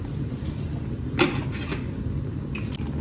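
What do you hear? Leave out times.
A glass pot lid set onto a stainless-steel pot: a couple of light knocks.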